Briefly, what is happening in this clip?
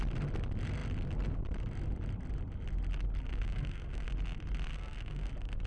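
Car driving along a road, heard through a dashcam inside the cabin: loud, steady road and wind rumble.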